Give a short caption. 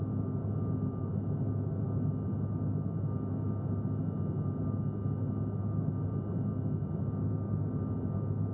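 Cabin noise of a Bombardier CRJ900 climbing out after takeoff: a steady, loud jet roar from its rear-mounted GE CF34 turbofans, heard from inside the cabin with a steady high whine over it.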